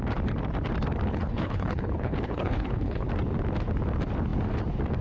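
Wind rushing over the microphone at the open doorway of a moving electric suburban local train, over the steady running noise of the train on the track.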